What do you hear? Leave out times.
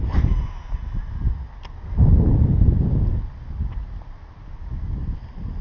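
Wind buffeting the hat-mounted camera's microphone: a low rumble that comes and goes in several gusts.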